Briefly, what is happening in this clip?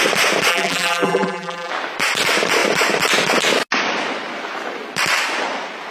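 Gunfire.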